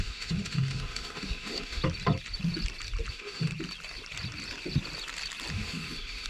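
Water lapping and slapping against a fishing boat's hull, with scattered irregular knocks and a faint steady high tone.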